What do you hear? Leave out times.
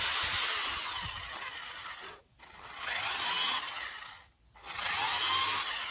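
Corded DeWalt electric drill boring a hole into a small wooden block. It runs in a series of trigger pulls, about nine. Each time the motor whine rises as it spins up, holds steady and falls away as the trigger is released.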